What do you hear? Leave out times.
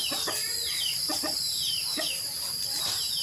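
Chickens calling: a near-continuous run of short falling chirps.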